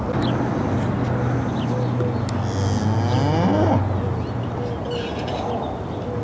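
Cattle mooing: one long, low bellow that starts about half a second in and lasts about four seconds.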